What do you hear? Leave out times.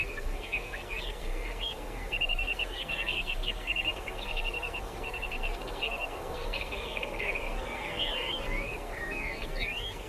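Songbirds chirping and singing almost without a break, over a steady background hiss.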